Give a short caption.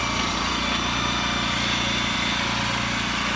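Small engine of a motorized shed mover running steadily under load as the machine pushes and steers a large shed.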